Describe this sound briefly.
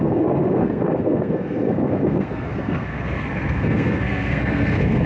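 A 40-horsepower outboard motor running at steady cruising speed, with wind and water rushing past the fibreglass hull.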